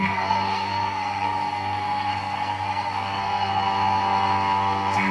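Electric vacuum pump running with a steady hum while it feeds suction cups gripping papads. Its note shifts with a click about half a second in and again near the end.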